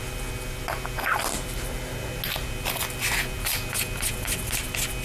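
A LITESAM PS11 LED flashlight being put back together by hand: the 18650 cell going into the body and the threaded metal parts being screwed together. It comes across as a scatter of short clicks and scrapes, the loudest about a second in.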